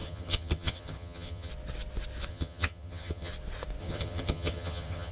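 A brush scrubbing loose gold leaf over the sticky spots on a paper page: a run of light rustles and many short sharp ticks.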